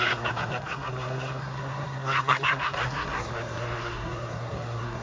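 Steady low engine-like hum of a toy bulldozer-tractor, broken twice by short bursts of a rapidly pulsing pitched sound: once near the start and again about two seconds in.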